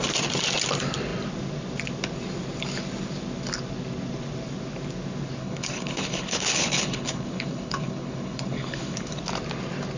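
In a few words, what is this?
food wrapper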